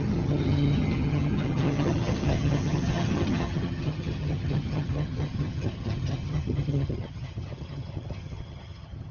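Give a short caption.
Double-stack intermodal freight train rolling past at close range: a steady heavy rumble of steel wheels on rail with intermittent clicks.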